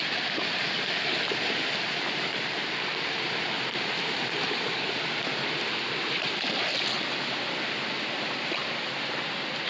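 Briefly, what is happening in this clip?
Steady rush of a small river's flowing water, with several brief splashes on top.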